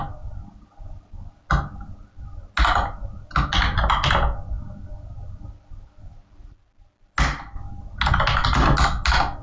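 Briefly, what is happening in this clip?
Typing on a computer keyboard in short bursts of keystrokes separated by pauses.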